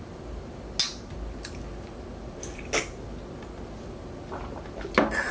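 Tableware being handled on a table: a few sharp light clinks of cutlery or dishes, then a short busier clatter near the end.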